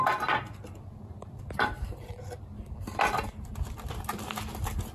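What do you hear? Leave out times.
Sharp wooden and metal knocks and clatter as a hot wooden mould box, packed with sand around a freshly poured aluminium casting, is gripped with metal tongs and its boards worked off by gloved hands.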